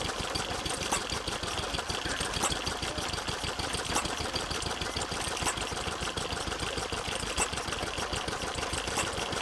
Static engine ... Wolseley WD2 1947 engine ... last used on an agricultural lifter for moving bales ...
York, UK, 25 July 2017